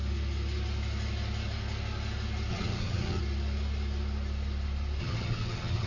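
6.7 L Cummins inline-six turbo diesel idling steadily, just fired up for the first time on its new fuel cell and lift-pump fuel system.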